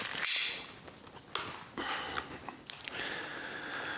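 Camera handling noise: two sharp clicks about a second apart, the first followed by a brief rustle, then faint rubbing and hiss as the camera is moved in close.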